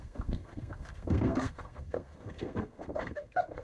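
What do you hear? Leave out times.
Two-week-old Great Dane puppies giving short high squeaks a few times, amid rustling and scuffling.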